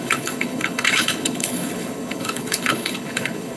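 Light clicks and taps of plastic Lego pieces as hands handle a small Lego tank's cockpit canopy and roof plate. The clicks come in an irregular scatter, most in the first two seconds and fewer later.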